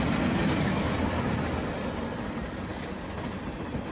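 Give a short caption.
A long freight train's cars rolling past at speed.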